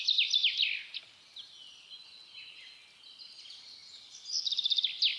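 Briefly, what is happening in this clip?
A songbird singing.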